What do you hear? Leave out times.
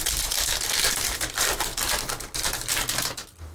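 Foil wrapper of a Panini Mosaic football card pack being torn open and crinkled by hand.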